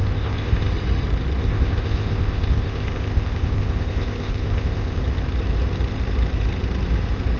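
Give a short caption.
Diesel tractor engines working steadily under load while ploughing.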